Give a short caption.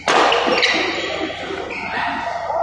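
Badminton rackets hitting a shuttlecock during a rally.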